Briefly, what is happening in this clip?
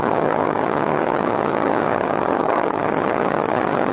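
Skywalker FPV plane's electric motor and propeller whining in flight, heard through heavy wind rush on the onboard camera's microphone.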